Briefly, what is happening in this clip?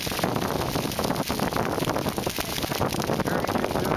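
Grass fire of a controlled prairie burn, the flame front crackling and rushing steadily through tall dry grass, with wind buffeting the microphone.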